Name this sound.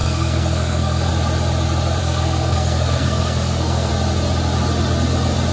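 pressure washer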